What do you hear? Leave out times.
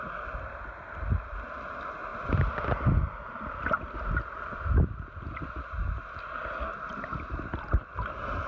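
Muffled water noise from a camera held just under the surface by a snorkeler: a steady rushing hiss with irregular low thumps and splashy knocks as the water and the swimmer's movements hit the housing.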